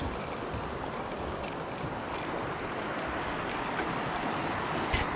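Creek water rushing steadily over rocks in a fast riffle, with a single short click about four and a half seconds in.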